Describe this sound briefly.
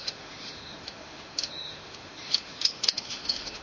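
Ratchet handle of a Triplex wire strainer being cranked, its pawl clicking metallically as the fence wire is wound onto the spool under tension.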